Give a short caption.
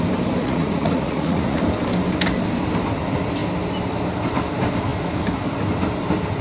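Running sound of a KiHa 85 series diesel railcar heard from on board: a steady rumble of wheels on rail with scattered clicks from rail joints.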